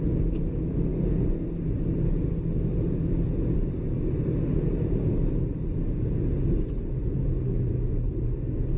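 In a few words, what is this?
car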